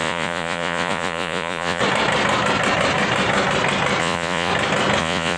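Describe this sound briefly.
John Deere two-cylinder tractor engines working under load while pulling a concrete-block sled.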